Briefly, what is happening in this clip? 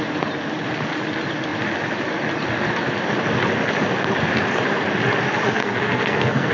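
Steady rush of a bicycle riding along a wet road in light rain: wind on the microphone and tyre hiss.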